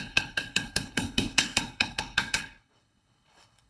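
Ball peen hammer tapping along a crease in thin baking-pan sheet metal clamped in a vise, played back sped up fivefold so the strikes come fast and even, about five a second, each with a short metallic ring. The tapping stops abruptly a little under three seconds in.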